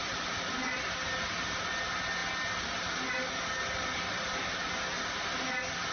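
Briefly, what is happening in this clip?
Woodmaster four-head CNC mortiser running, with a steady hiss and a hum of several steady tones from its spindles.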